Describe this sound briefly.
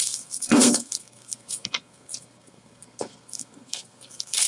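Gift-wrapping paper crinkling and rustling as a wrapped package is handled.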